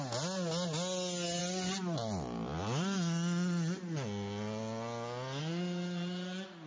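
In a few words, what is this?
dirt bike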